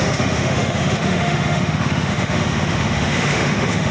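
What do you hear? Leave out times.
Engine and road noise heard from inside a moving vehicle's cabin: a loud, steady drone.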